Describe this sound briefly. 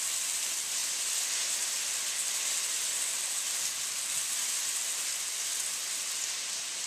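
Damaging straight-line thunderstorm winds with driving heavy rain.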